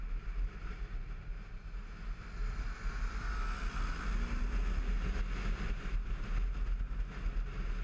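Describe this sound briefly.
Heavy wind noise buffeting the microphone of a camera on a Kawasaki Versys 650 ridden at speed, with the bike's parallel-twin engine faintly heard underneath, its pitch rising and falling a few times.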